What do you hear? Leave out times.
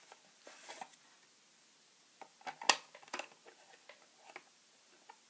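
Irregular plastic clicks and knocks from a PVC figure being handled and fitted onto its black plastic display base and support rod.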